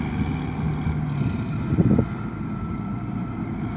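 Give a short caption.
Diesel engines of a Komatsu D65 crawler dozer and articulated dump trucks working, a steady low drone.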